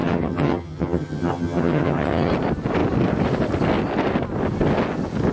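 Strong wind buffeting the camera microphone on a sailing yacht under way, a steady rumble with a brief lull about half a second in.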